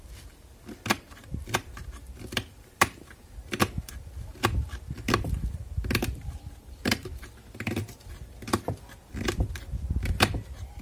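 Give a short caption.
Folding knife blade chopping a block of fire-starter tinder into small bits.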